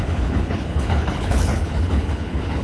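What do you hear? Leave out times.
New York City subway train running on elevated track, its wheels clattering over rail joints and switches.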